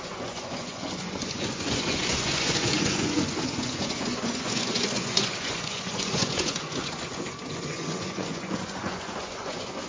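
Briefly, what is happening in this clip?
Lego Power Functions train motor whirring with a thin steady whine while the plastic wheels click and rattle continuously over plastic track, growing louder and softer as the train runs near and away.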